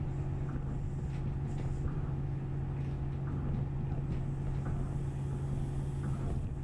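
Tokyo Monorail car running, heard from inside the cabin: a steady low drone with a constant hum. A few faint short beeps sound near the end.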